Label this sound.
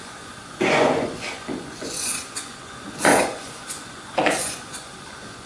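scissors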